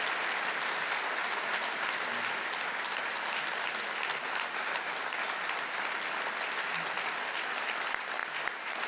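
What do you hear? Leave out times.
Audience applauding.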